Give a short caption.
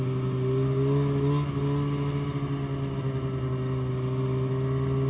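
Snowmobile engine running under way, its note rising and falling with the throttle.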